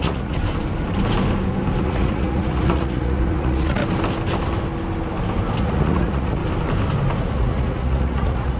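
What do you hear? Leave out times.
Cummins LT10 diesel engine of a Leyland Olympian double-decker bus running on the move, heard from inside the bus with road noise and sharp body rattles.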